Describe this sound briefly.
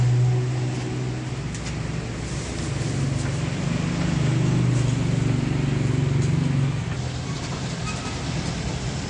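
A motor vehicle's engine running close by.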